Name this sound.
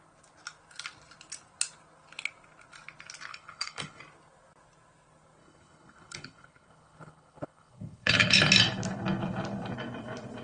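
marbles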